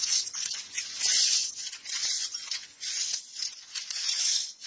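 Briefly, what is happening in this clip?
Crisp crackers being crushed and crumbled by hand from their plastic packet into a ceramic bowl: crackling of breaking cracker pieces and crinkling of the wrapper, in quick irregular bursts with short lulls.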